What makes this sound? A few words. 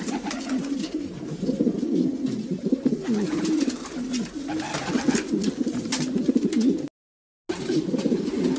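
pigeon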